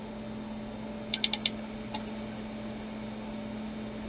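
Computer mouse clicked four times in quick succession, then once more a moment later, over a faint steady hum.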